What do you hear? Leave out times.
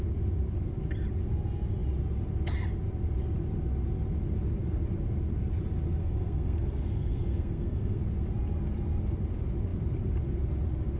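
Steady low rumble of a Boeing 777's jet engines and rolling airframe, heard inside the cabin as the airliner moves on the ground.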